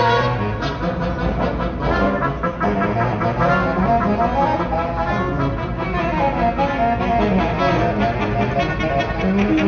Ryan Quigley, Paul Towndrow, Konrad Wiszniewski, Allon Beauvoisin
Tallinn, Estonia, April 2011